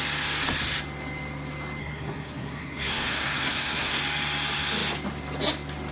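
A steady low machine hum with stretches of hissing noise: the hiss stops about a second in, comes back at about three seconds and stops again at about five. A few clicks and rustles follow near the end.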